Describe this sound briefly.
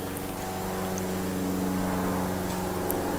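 A faint, steady engine-like hum whose pitch drifts slowly up and down, with a few faint light clicks.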